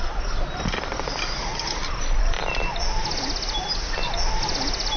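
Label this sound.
fish splashing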